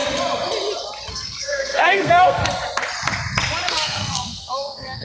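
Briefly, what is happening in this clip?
Basketball bouncing on a hardwood gym floor during play, with voices from players and onlookers echoing in a large gym.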